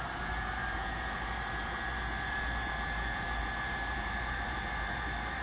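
KitchenAid Artisan stand mixer running steadily at speed, its motor giving a constant whine as the beater mixes cake batter in the steel bowl.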